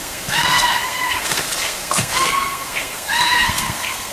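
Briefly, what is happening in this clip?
Old wooden floorboards creaking under footsteps.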